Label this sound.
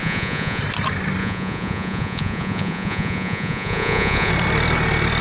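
tractor engine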